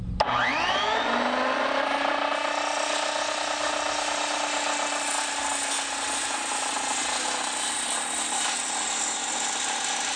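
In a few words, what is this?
circular saw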